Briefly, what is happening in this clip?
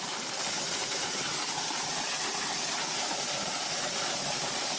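Steady rushing and splashing of spring water falling from a carved dragon-head spout, a small waterfall.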